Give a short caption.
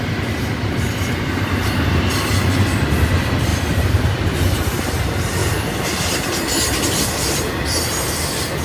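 Double-stack intermodal freight cars rolling past: a steady rumble of steel wheels on rail.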